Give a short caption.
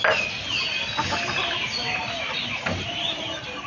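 Chickens clucking around the yard.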